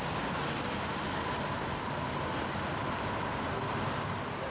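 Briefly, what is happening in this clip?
Steady downtown street traffic: cars and buses running past.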